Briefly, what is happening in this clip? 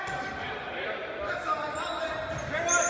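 Basketball bouncing on a hardwood gym floor during play, with repeated thuds, amid players' shouts and calls that echo in the large hall.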